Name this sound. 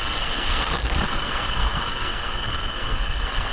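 river rapids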